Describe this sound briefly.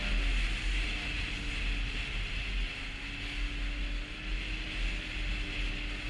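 Arctic Cat snowmobile's four-stroke three-cylinder engine running under way, its pitch rising and falling with the throttle.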